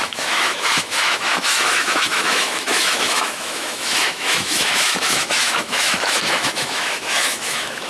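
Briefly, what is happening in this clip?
A gloved hand rubbing leather conditioner into a black leather car seat.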